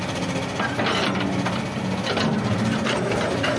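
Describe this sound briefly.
Kobelco SK200 hydraulic excavator's diesel engine running steadily as it digs rocky soil.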